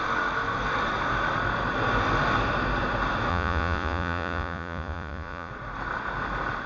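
Riding sound picked up by a helmet camera on a Kawasaki KLX 250 single-cylinder dual-sport motorcycle: steady engine and wind noise while under way, easing off a little near the end.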